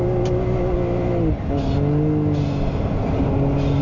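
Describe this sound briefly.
Can-Am Maverick X3 Turbo RR's turbocharged three-cylinder engine under hard throttle, heard from inside the cab.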